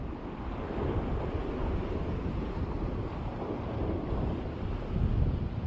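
Sea surf washing against a rocky shore, with wind buffeting the microphone; one surge swells louder about five seconds in.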